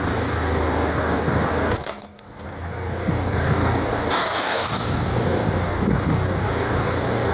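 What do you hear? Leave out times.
A car's engine idling as its tyre slowly rolls over and crushes objects on paving stones, starting with a metal formula tin, with scattered crunching and crackling.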